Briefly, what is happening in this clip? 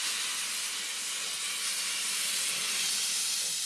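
NMBS-SNCB type 29 2-8-0 steam locomotive passing with its cylinder drain cocks open.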